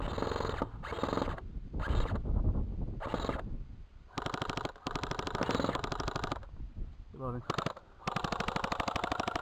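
Airsoft guns firing on full auto in two rapid bursts of about two seconds each, one around the middle and one near the end.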